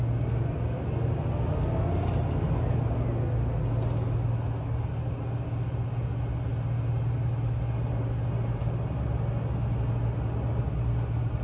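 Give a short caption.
Scania L94UA city bus running along the road, heard from inside the passenger cabin: a steady low drone of engine, drivetrain and road noise.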